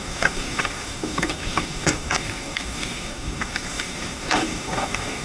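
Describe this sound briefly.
Scattered light clicks and knocks of a PCP air rifle's plastic rotary magazine being handled and laid on a wooden board.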